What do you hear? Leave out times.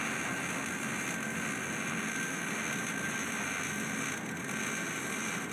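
MIG welder's arc burning on steel plate.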